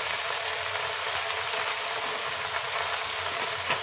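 Sanai flowers frying in hot oil in a kadhai: a steady sizzle with faint crackles.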